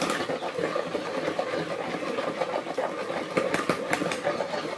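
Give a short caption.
Cake batter being beaten in a bowl: a steady churning sound with many irregular clicks of the beater against the bowl.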